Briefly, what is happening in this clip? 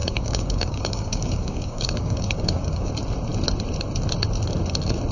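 Wood fire crackling, with many small sharp pops over a low, steady rumble.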